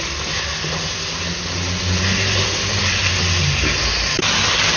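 Spiced beef and grated coconut frying with a steady sizzle in a nonstick pan, stirred with a wooden spatula, as the last of the liquid cooks off. One sharp knock about four seconds in.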